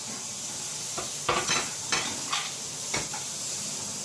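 Onion and chopped tomato sizzling in a frying pan with a steady hiss. A spatula stirs them, knocking sharply against the pan about six times.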